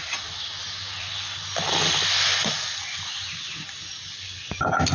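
Tamarind gravy simmering in a kadai with a soft hiss that swells briefly about two seconds in; near the end, a quick run of knocks and clinks.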